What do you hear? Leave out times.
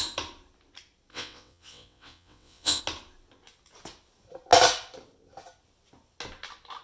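A torque wrench and socket on a wheel's lug nuts as the nuts are tightened to final torque.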